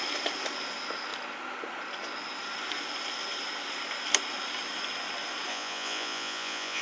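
Hornby TT-gauge A4 model locomotive running under DCC control: a faint, steady running whir with a thin high whine from its mechanism, smooth and even. A few sharp clicks break in, one about halfway through and two near the end.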